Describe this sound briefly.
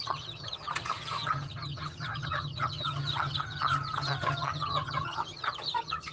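Hens and roosters clucking, with many short high chick peeps over them and a few sharp clicks.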